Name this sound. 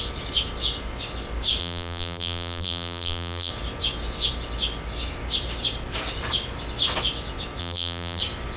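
bird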